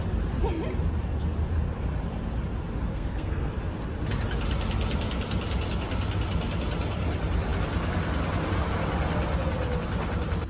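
Street traffic noise: a steady low rumble and hiss of vehicles on the road, growing denser about four seconds in.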